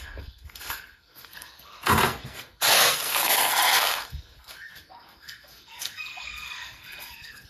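A plastic scoop digging into a bucket of dried corn kernels, with a short rattle of grain about two seconds in and a longer, louder rattle just after. In the second half, poultry give faint short calls.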